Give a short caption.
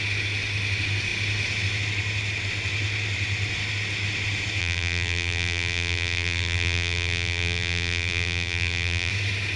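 Snowmobile engine running at a steady cruising speed while riding along a snow trail: a constant low drone with a steady high-pitched whine above it, unchanging throughout.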